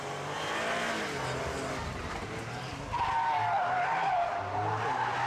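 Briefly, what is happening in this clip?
Toyota GR Yaris rally car with a turbocharged three-cylinder engine doing donuts around a pylon on tarmac. Its tyres squeal in three long drawn-out squeals, the last the loudest, while the engine runs at steady revs.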